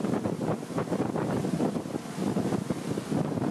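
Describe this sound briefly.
Wind buffeting the microphone on a Centurion Falcon Barefoot ski boat running at towing speed, over the steady rush of water churning in its wake.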